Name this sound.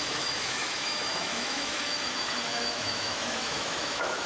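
workshop machinery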